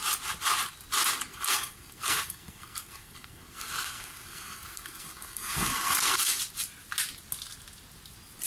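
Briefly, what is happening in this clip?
Spruce shoots being tipped into a pot on a wood-burning stove and stirred.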